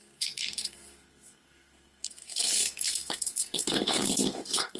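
Costume jewelry beads and metal chains clicking and rattling as it is handled: a brief clatter about half a second in as a beaded bracelet is set down, then continuous jangling from about two seconds in as a layered chain-and-bead necklace is lifted from the pile.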